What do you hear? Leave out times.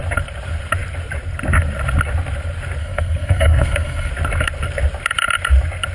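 Small plywood sailboat (a Super Skipjack) heeled over and sailing fast through chop: water rushing and splashing along the hull, with wind rumbling on the microphone.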